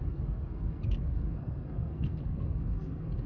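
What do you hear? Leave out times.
Steady low rumble of a car driving: road and engine noise.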